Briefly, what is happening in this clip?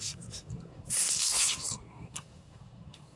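Scattered small crackles and pops.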